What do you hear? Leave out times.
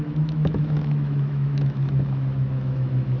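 Engine of a passing motorized watercraft droning steadily.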